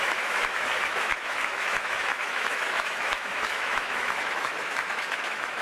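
Audience applauding, a dense, sustained clapping that eases slightly in the last couple of seconds.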